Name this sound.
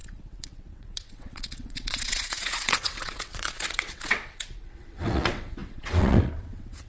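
packing tape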